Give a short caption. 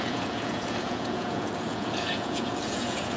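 Steady hum of an indoor ice arena with the hiss and scrape of short-track speed skate blades on the ice.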